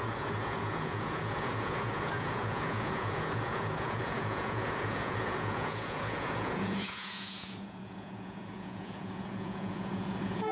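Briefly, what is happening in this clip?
WDG3A ALCO-type diesel locomotive and its coaches rolling slowly past, with wheel and rail noise and high-pitched wheel squeal at times. The engine runs with a steady low hum.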